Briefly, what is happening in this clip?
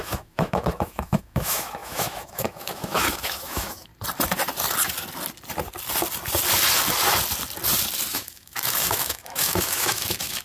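Unboxing noises.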